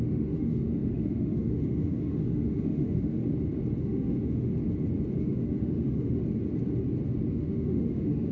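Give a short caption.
Airliner cabin noise in flight after takeoff: the jet engines and rushing air make a loud, steady, unbroken low rumble, with a faint thin steady tone above it.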